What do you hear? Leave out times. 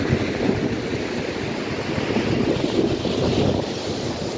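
Lake Erie surf: waves rolling in and breaking on the shore, with wind buffeting the microphone.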